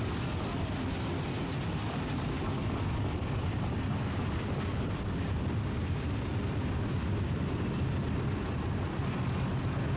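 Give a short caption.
Freight train cars rolling past close by: a steady, loud rumble of steel wheels on the rails that does not let up.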